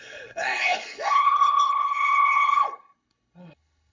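A man's exaggerated sneeze: a short build-up, then a loud scream held on one high pitch for about two seconds, cut off sharply.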